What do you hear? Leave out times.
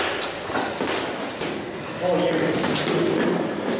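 Indistinct voices talking.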